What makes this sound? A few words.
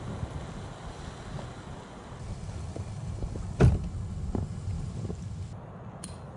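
tent pitching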